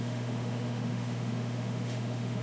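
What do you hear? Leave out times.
Steady low electrical hum with a faint higher tone and hiss: the background noise of the narration recording.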